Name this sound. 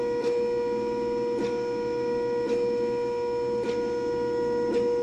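printer-scanner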